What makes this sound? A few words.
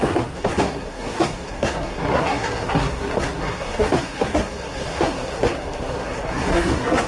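freight train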